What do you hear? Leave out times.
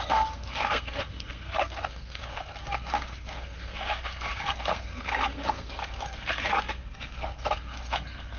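A pestle grinding and stirring thick petis sauce in a wide clay mortar (cobek).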